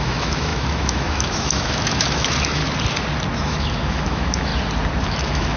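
Walking on asphalt with two small Yorkshire terriers on leashes: light, irregular clicks and patter from paws, shoes and leash fittings over a low rumble.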